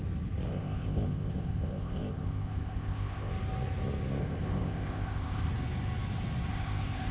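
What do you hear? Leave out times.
A car driving slowly, its engine and exhaust making a steady low rumble with no revving.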